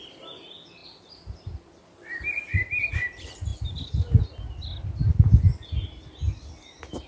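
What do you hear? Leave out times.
Small birds chirping in scattered high bursts, over intermittent low rumbling.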